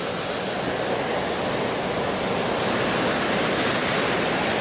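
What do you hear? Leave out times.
Pacific Ocean surf: waves breaking and washing up the sand.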